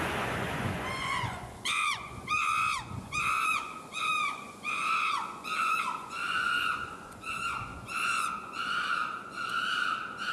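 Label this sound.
animal call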